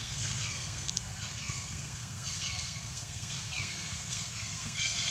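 Short high animal calls, each sliding down in pitch, repeated roughly once a second over a steady low rumble.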